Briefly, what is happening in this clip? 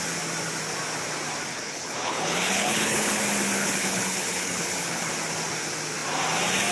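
Indoor rowing machine's flywheel whirring under slow strokes.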